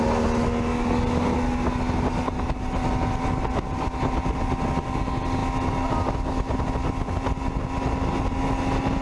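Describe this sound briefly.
Mercury 75 hp outboard motor driving a bass boat under way.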